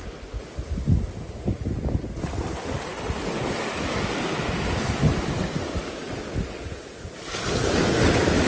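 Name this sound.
surf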